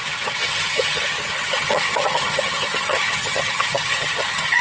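Garlic, ginger and chilies frying in melted margarine in a kawali (wok): a steady sizzle with scattered small crackles and clicks. Near the end a louder, brief pitched call cuts in.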